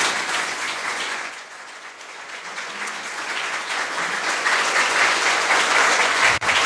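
Audience applauding at the end of a speech. The clapping thins out about one and a half seconds in, then swells again.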